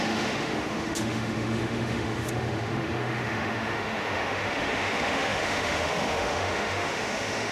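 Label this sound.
traffic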